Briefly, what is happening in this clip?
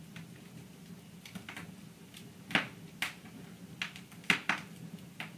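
Wood fire in an open fireplace crackling, with irregular sharp pops and snaps.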